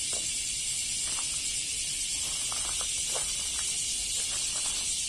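Cicadas droning in a steady high hiss, with a few faint short ticks through the middle.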